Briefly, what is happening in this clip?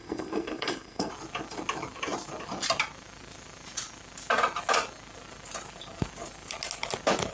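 A screwdriver backing screws out of an opened Canon iR2018 photocopier's plastic frame, with parts being handled.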